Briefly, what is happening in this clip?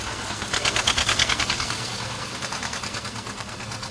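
Small narrow-gauge diesel locomotive engine running at a low, steady idle, slowly growing quieter.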